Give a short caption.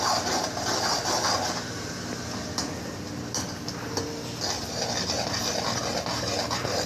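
A metal ladle stirring and scraping a tomato-and-onion masala as it fries in a metal kadhai.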